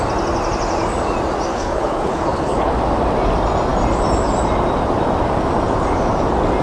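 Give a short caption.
Small birds singing and chirping in the trees over a steady rushing background noise.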